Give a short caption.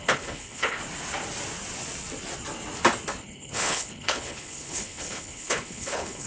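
Metal baking trays clinking and scraping against oven racks as they are lifted and shifted to a higher shelf: a scattering of short sharp clicks and knocks.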